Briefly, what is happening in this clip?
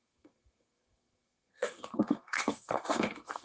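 Handling of a shrink-wrapped cardboard box set.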